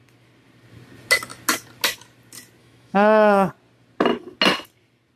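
A spoon clinking and tapping against a ceramic coffee mug while coffee is being made, several separate clinks. About two and a half seconds in there is a brief pitched sound, the loudest thing heard.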